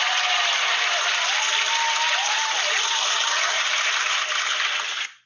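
Crowd applause with a few cheers or whoops mixed in, dense and steady, then cutting off shortly before the end.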